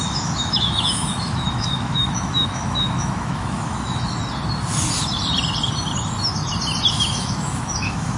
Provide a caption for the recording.
Birdsong in a park. Peaceful